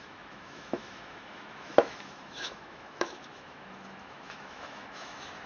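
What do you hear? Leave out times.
Handling noise: a camera with a metal lens is set down on a cloth-covered table and a plastic lens case is put beside it. A few light knocks and clicks with a short scrape.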